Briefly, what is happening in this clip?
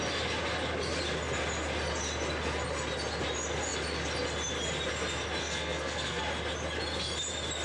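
Caterpillar D6 crawler dozer working: its diesel engine runs steadily under a constant clatter of steel tracks, with many short high squeals from the tracks.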